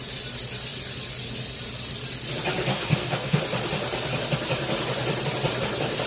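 Kitchen tap running into the sink as plastic containers are rinsed out for recycling. From about two seconds in, the water splashes unevenly against the plastic, with small knocks as the containers are handled.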